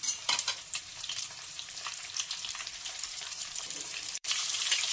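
Whole cauliflower frying in hot mustard oil in an iron kadai: a steady sizzle with crackling pops. It cuts out for an instant a little after four seconds, and the sizzle is louder after that.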